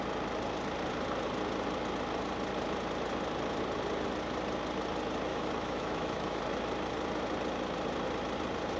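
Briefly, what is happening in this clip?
Car engine idling steadily close by, an even hum with no change in speed.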